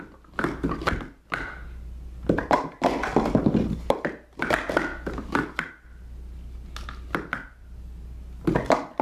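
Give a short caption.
Plastic sport-stacking cups clattering on a mat as they are stacked up and down at speed, in several quick bursts of rapid clacks and taps with short pauses between them.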